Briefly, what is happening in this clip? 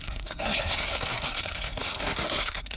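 Crinkly plastic snack bag crackling and rustling in uneven crackles as it is tugged, squeezed and pulled at in an effort to tear it open.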